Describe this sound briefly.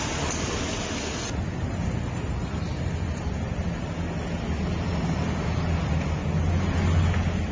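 Hot oil sizzling hard as chicken and kremes batter deep-fry in a wok.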